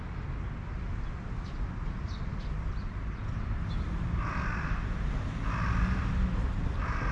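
A crow cawing three times, about a second and a half apart, in the second half, over a steady low vehicle rumble.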